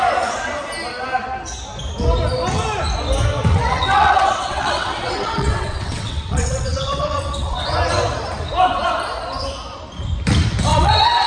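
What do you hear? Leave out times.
Indoor volleyball rally: the ball being struck and hitting the hardwood floor, with players and spectators shouting throughout, echoing in a large gym.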